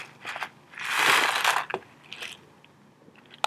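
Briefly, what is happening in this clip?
Foil tea pouch crinkling and rustling as it is handled and opened. The rustle comes in several bursts.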